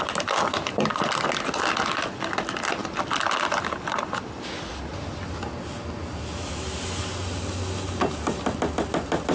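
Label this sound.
food pouch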